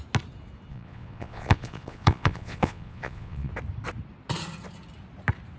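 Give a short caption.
Basketball dribbled on an asphalt court.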